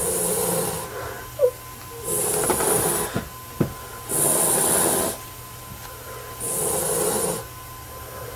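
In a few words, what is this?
cat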